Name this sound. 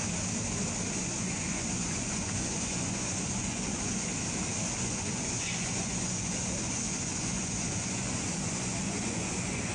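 background noise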